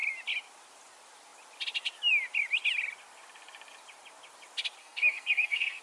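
Eastern bluebird singing: short phrases of soft, warbled whistles, three of them with pauses between, over a steady background hiss.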